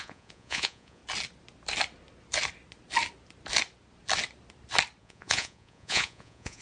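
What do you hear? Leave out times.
Wooden spoon stirring and scraping against the sides of a stainless steel electric pressure-cooker pot full of soup.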